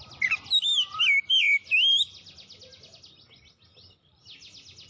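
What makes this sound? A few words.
magpie-robin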